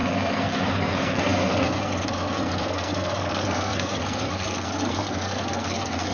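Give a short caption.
Drag race cars idling and creeping forward one after another, a steady low engine drone that changes character a few times as one car follows another.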